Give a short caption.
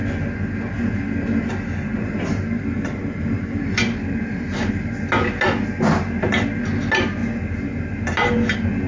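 Ceramic dinner plates clinking and knocking against each other in a dishwasher rack as they are tilted by hand: about a dozen scattered sharp clinks.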